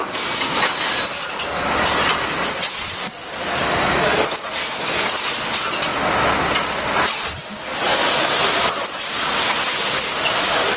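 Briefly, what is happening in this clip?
Automatic row-type wire mesh welding machine running: loud crackling and hissing from resistance welds firing across the row of electrodes over a steady low hum.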